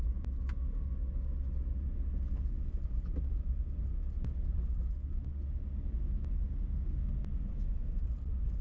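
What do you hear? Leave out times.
Car driving slowly through city streets, heard from inside the cabin: a steady low road and engine rumble.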